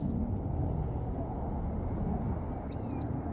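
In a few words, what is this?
jet aircraft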